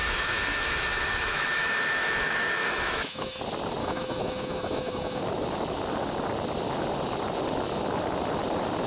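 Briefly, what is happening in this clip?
Dyson V8 cordless vacuum's motor switched on at Max power after a few light clicks, spinning up to a steady high whine and running loudly.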